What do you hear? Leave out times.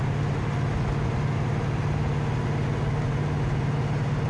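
1968 Plymouth GTX's 440 big-block V8 running steadily at cruise, heard from inside the cabin as a constant low drone.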